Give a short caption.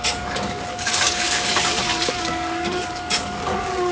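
Bottle-return (reverse vending) machine running, with a steady mechanical hum. Irregular loud crunches and clatters come from inside it as containers are handled, with short squeaks now and then.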